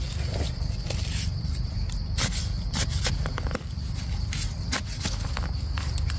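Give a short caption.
Footsteps crunching through dry forest leaf litter, with scattered sharp snaps, over a steady high-pitched drone of insects.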